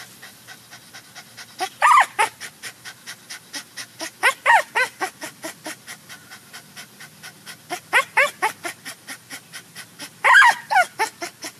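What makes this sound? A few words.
dog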